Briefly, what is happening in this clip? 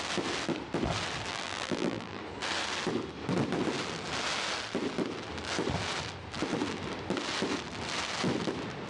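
Fireworks display.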